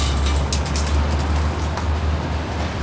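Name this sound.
spray paint can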